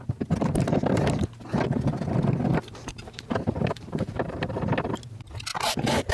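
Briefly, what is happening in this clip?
Scraping and knocking of door trim hardware being worked off a Dodge D100 pickup's door panel.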